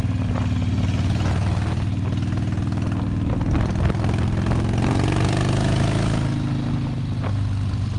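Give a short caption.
Harley-Davidson FXRP's V-twin engine running steadily as the motorcycle is ridden, with wind buffeting the microphone at times.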